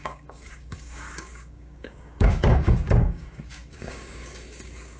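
Spatula scraping batter out of a metal mixing bowl into a loaf pan, with faint clicks and then a quick run of loud knocks about two and a half seconds in, lasting about a second.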